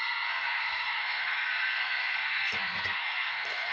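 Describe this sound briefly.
HO-scale model diesel locomotives pulling a long freight train around a helix: a steady running hiss of motors and metal wheels on rail, growing gradually louder as the train nears.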